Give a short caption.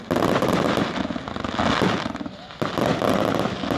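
Ground-launched multi-shot consumer fireworks going off: waves of rapid shots and crackling bursts.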